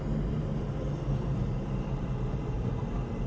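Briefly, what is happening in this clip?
Car engine and tyre noise heard from inside the cabin while driving, a steady drone.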